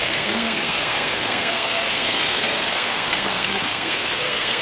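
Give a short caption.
Tteokgalbi patties sizzling in oil on a flat steel griddle: a steady hiss.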